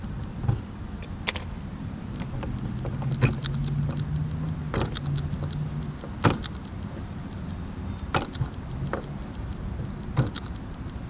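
Handheld electric starter whirring for a few seconds as it spins a model airplane engine that does not catch. Sharp clicks and knocks of handling come before and after.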